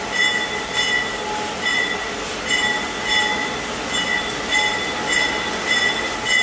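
A diesel locomotive's bell ringing at a steady pace, a little under two strikes a second, over the low rumble of a slow-moving freight train.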